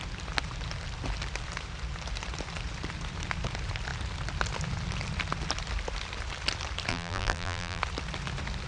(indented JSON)
{
  "title": "Rain, trains, clangy bells, autumn robin, ravens, stream from the Schöneberger Südgelände nature reserve, Berlin, Germany - Rain on crackly autumn leaves and passing trains",
  "date": "2021-11-27 17:22:00",
  "description": "Schöneberger Südgelände is located on the former Tempelhof railway yard. Since it's closure nature has reclaimed the area. Rusty tracks still run through it and preserved trains and rail infrastructure are part of the now wooded landscape. Because of its industrial past it has a totally unique ecology unlike anywhere else in Berlin (300 moss species are found there). It lies between today's SBahn and the current main line south from the city, so trains at full power, or slowly passing by, are dominant events in the soundscape. These recordings are taken from a 24hr stream set up in late November. This one is at night during light rain. The microphones are hidden under fallen leaves onto which the rain drops. it is windless.",
  "latitude": "52.46",
  "longitude": "13.36",
  "altitude": "45",
  "timezone": "Europe/Berlin"
}